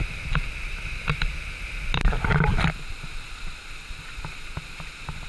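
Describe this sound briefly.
Steady rushing hiss of a small waterfall and stream.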